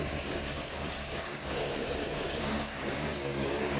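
Pressure washer running: a steady motor-and-pump hum under the loud hiss of the high-pressure water jet hitting the car's bodywork and wheel.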